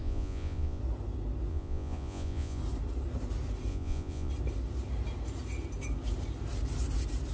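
Cloth tea towel rubbing a ceramic mug dry: soft, faint wiping and rustling over a low steady hum.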